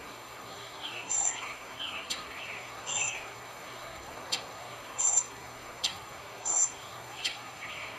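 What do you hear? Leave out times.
Northern mockingbird singing.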